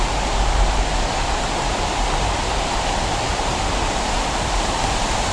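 Steady rush of flowing water from the waterfall stream, an even hiss without breaks, with a flickering low rumble underneath.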